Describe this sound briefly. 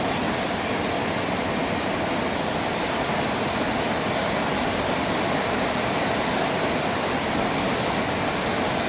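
Steady rushing noise of the Kuma River in flood, a fast torrent of muddy floodwater running high over its banks.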